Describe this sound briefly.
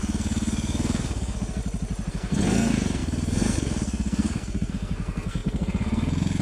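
Suzuki DR650's single-cylinder four-stroke engine running at low revs.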